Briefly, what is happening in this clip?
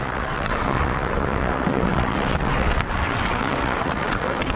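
Ice skate blades scraping and carving on the rink, with scattered clicks of sticks on the puck, under a steady rush of wind buffeting a camera microphone worn by a moving skater.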